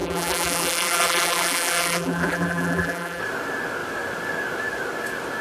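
Cordless drill-driver running for about two seconds as it drives a screw into a scooter's plastic body panel, then stopping abruptly. A steady high tone with a slow wobble follows over a low background hum.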